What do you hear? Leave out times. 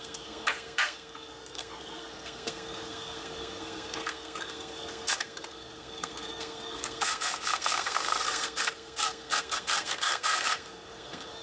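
Hand-tool work on a truck's underside: bursts of rapid metallic clicking.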